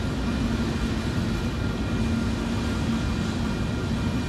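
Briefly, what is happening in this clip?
A long freight train rolling past: a steady, heavy rumble of wheels on rail with a low hum and faint, steady high ringing tones from the wheels.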